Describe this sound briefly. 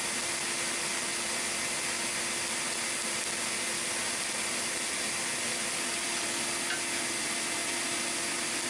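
Electric air blower running steadily, forcing air through a hose into a wood-fired tire-rim forge: an even rush of air with a steady motor hum.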